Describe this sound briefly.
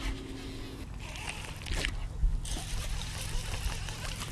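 Water trickling and splashing around a boat on a pond, with low wind rumble on the microphone and a few light knocks.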